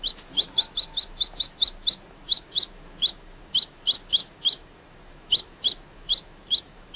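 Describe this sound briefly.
Baby chicks peeping.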